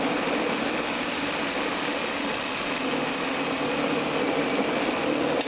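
A power saw running steadily as its blade cuts through an air-conditioner radiator's aluminium fins.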